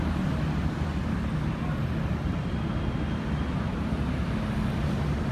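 Steady road traffic noise with a low, even engine hum.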